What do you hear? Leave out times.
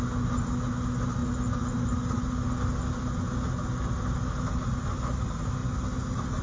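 1952 Morris Minor's engine running at a steady cruise of about 30 mph, heard from inside the car as a constant low drone.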